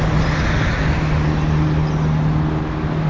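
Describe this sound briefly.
Outdoor road-traffic noise: a steady rush of passing vehicles.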